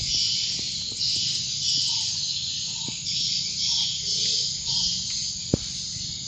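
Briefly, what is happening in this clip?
Chorus of insects buzzing high and steadily, swelling in short pulses.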